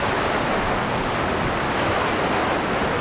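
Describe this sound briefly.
Ocean surf.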